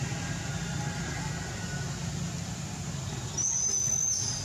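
Steady low outdoor rumble, with a brief high-pitched whistle-like call a little over three and a half seconds in.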